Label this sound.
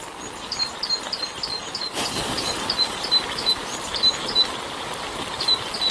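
bird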